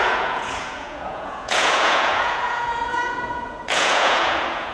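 Loud sharp percussive hits about every two seconds, each dying away slowly over faint sustained tones.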